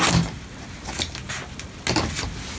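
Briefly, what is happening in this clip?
A few faint, short taps and rustles over a quiet room.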